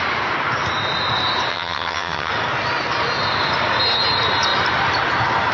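Gym noise during a volleyball game: a steady, reverberant hubbub with a ball bouncing on the hardwood and a few short high squeaks of shoes on the court.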